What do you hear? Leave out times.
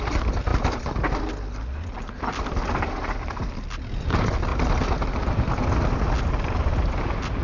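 Mountain bike descending a rough dirt trail at speed: tyres rolling over dirt and rocks, with frequent knocks and rattles from the bike over the rough ground, under a heavy rumble of wind on the microphone.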